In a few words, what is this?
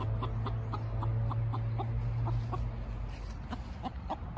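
chicken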